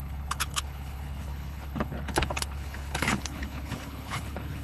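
A 2004 Mercedes-Benz C320's V6 engine idling steadily, with a few sharp clicks and clunks as a car door is unlatched and swung open.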